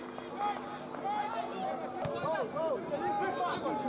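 Men's voices shouting across a football pitch, several overlapping calls that grow louder in the second half, with a sharp knock about two seconds in. A steady background hum stops at about the same time.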